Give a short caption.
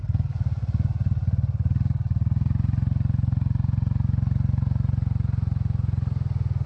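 ATV engine held at high revs, working hard as the four-wheeler churns through a mud hole.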